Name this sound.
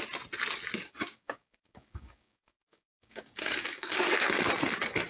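card pack wrapper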